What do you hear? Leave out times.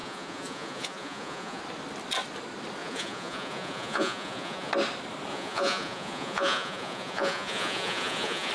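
Machete chopping through felled sapling poles.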